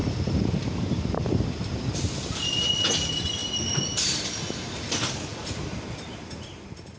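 MEMU electric multiple-unit train running over yard tracks, heard from a coach doorway: a steady low rumble and rattle of wheels on rail, with a high thin wheel squeal for about a second and a half partway through. The sound fades and then cuts off near the end.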